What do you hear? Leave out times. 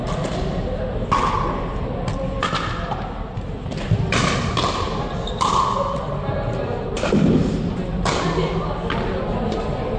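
Pickleball play: sharp pops of paddles striking the hollow plastic ball and the ball bouncing on a hard gym floor, coming at irregular intervals throughout, echoing in a large gymnasium, over background chatter.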